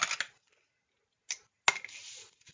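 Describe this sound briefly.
Paper being handled.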